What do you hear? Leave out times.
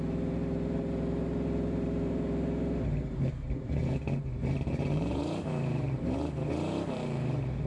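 Old Ford Bronco engine, cold and hard starting, heard at the tailpipe.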